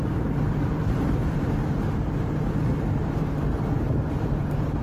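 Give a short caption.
Engine and road noise heard inside a moving vehicle's cabin, with wind noise on the microphone.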